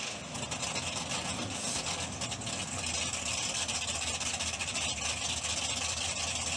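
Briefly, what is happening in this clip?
Drag race car engine running loudly and steadily at the starting line.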